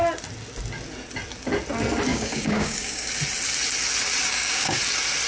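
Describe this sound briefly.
Eggs with chopped sausage, peppers and tomato sizzling in a black skillet, with a spatula knocking and scraping against the pan several times.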